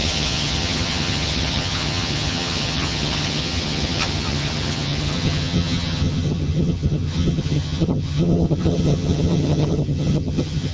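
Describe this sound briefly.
Steady rustling hiss.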